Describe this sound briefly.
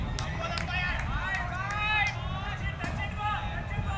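Cricket players' voices calling out across the field in two bursts.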